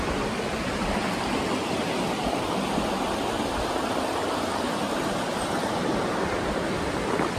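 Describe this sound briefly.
Water rushing steadily over a small concrete dam's spillway and splashing down between rocks.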